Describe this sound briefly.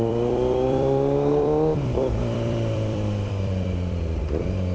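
Kawasaki Z900's inline-four engine running under the rider at low speed, its note rising and falling with the throttle.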